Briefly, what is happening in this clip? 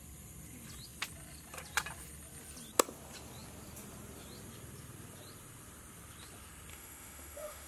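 Meat cleaver chopping raw chicken feet on a wooden chopping board.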